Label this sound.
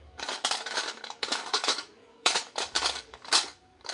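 paper packet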